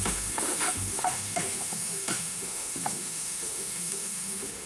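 Vegetables sizzling in a nonstick frying pan while a steel spoon stirs them, with several sharp clicks of the spoon against the pan in the first three seconds, then steady sizzling.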